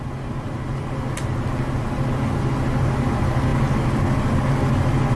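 A steady low hum that slowly grows louder, with a faint click about a second in and another near the end.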